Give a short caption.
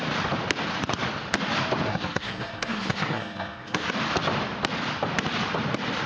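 Aerial fireworks display: a dense, continuous barrage of shell bursts and crackling, with many sharp bangs in quick succession.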